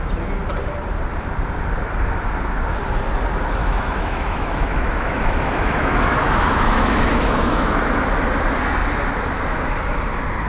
Huangpu District, Shanghai - Walking on the road
Walking on the road, Traffic Sound, Binaural recording, Zoom H6+ Soundman OKM II
Huangpu, Shanghai, China, 26 November 2013, 15:40